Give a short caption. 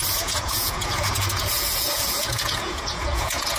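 Aerosol can of black spray paint hissing in repeated bursts with short pauses, as a metal furniture frame is coated.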